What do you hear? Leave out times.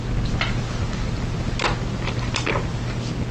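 A toddler biting and chewing on a nectarine: faint wet mouth clicks and smacks.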